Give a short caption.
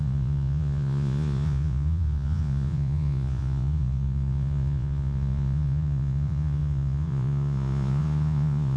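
Ducati Monster 620's air-cooled L-twin engine running under the rider at low speed.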